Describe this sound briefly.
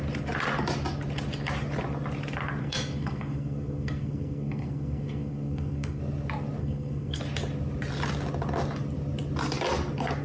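A spoon scooping and tapping in a tin of powdered milk formula while plastic bottles are handled: scattered small clicks, scrapes and taps.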